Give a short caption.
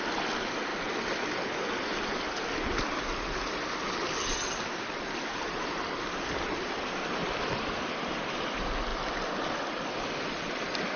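A shallow, rocky river running: a steady rush of flowing water, with a few brief knocks or splashes standing out now and then.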